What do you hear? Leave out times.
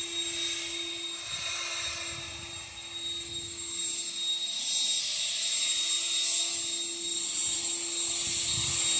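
Harbor Freight Bauer electric leaf blower running steadily, a high whine over rushing air.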